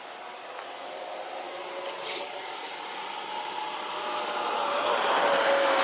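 A passing motor vehicle's engine: a hum that swells from about halfway through and is loudest near the end, with a steady tone that sinks slightly in pitch.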